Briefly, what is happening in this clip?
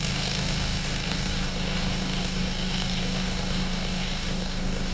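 A sailboat's small inboard engine idling steadily with a fast, even beat, loud and close with the engine compartment open.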